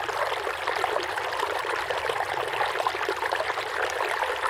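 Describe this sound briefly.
Flowing river water: a steady, unbroken rush and babble with little low rumble.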